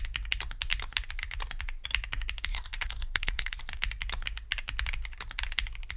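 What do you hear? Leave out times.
Fast, continuous typing on an Akko ACR Pro 75 gasket-mount keyboard with an aluminium plate and lubed Akko CS Jelly Black linear switches.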